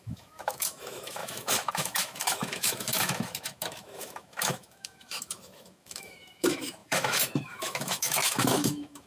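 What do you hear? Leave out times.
Irregular clicks, knocks and scraping of plastic and sheet-metal printer parts being handled as the fuser unit is taken out of a Canon i-SENSYS LBP6670dn laser printer.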